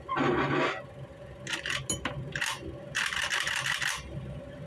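Metal scraping and clicking from the action of an AK-pattern rifle worked by hand to test its newly made ejector: a short rasp, a few sharp clicks about two seconds in, then a longer scrape of about a second.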